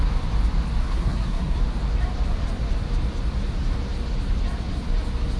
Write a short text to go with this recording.
Next to the farm, The train runs through, traffic sound, bird sound